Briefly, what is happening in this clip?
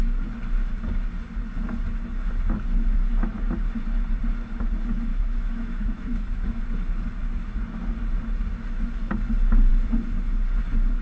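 Water rushing along the hull of a Stiletto 27 catamaran sailing at about 9 to 12 knots, over a steady low rumble of wind on the microphone, with scattered light knocks.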